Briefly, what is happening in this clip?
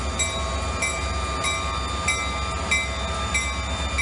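EMD SD40-2 diesel-electric locomotives, each with a two-stroke V16 engine, running under power as they pass and pull away, with a steady deep rumble.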